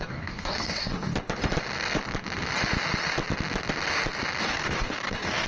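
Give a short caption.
Fireworks display: a rapid, continuous run of shell bursts, bangs and crackling, with hissing and short high rising whistles scattered through it.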